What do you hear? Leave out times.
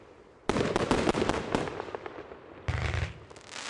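Evolution Fireworks Mega Willows 108-shot, 30 mm compound firework cake firing.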